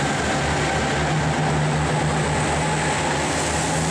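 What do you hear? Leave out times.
Five-car KiHa 85 series diesel railcar train pulling away and running past close by, its diesel engines droning under power.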